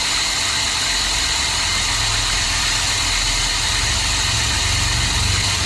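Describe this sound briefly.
Small electric motors and plastic gearing of a motorized LEGO Technic 8043 excavator whirring steadily as it slews and drives its boom and arm.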